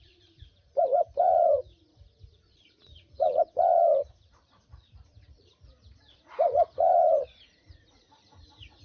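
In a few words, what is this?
dove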